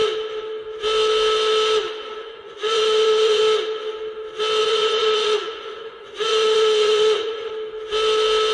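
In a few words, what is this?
alarm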